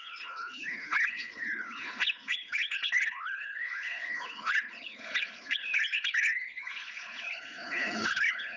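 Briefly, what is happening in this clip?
Several caged songbirds singing and calling at once: a dense, unbroken chorus of overlapping chirps, whistles and trills, with lower-pitched calls mixed in at times.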